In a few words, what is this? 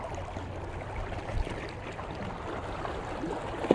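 water lapping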